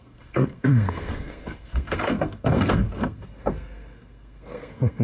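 A door being handled: a knock and a short falling creak about half a second in, a cluster of knocks and rattles in the middle, and a couple of sharp clicks near the end.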